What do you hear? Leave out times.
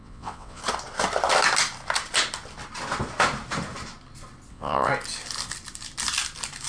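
Foil trading-card pack wrappers crinkling and tearing open, with the cardboard card box being handled, in short irregular rustles.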